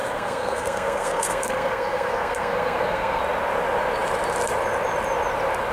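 Distant PKP class SU45 diesel locomotive approaching with a passenger train, its engine a steady drone. Faint high chirps and short clicks sound over it.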